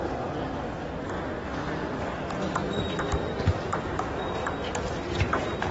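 Table tennis rally: the ball knocking back and forth off the bats and the table in a string of light, sharp clicks, a few a second. The clicks start about two and a half seconds in, over a faint background of the hall.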